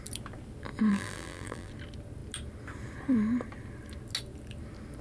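Close-miked kissing: wet lip smacks and mouth sounds, with a short soft hum about a second in and again about three seconds in, and sharp smacks about two and four seconds in.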